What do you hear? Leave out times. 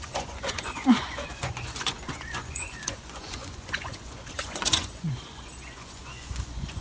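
Dog panting as it trots, with a run of footsteps clicking and knocking on wooden boardwalk planks.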